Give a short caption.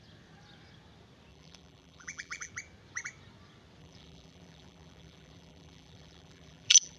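Male black francolin calling.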